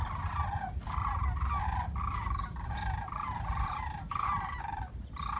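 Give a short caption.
A flock of sandhill cranes calling in flight overhead: many overlapping calls, nearly continuous, over a low rumble.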